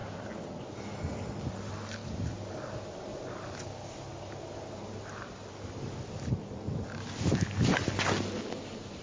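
A golf club striking the ball on a tee shot: one sharp crack about seven and a half seconds in, with a short swish of the swing just before it.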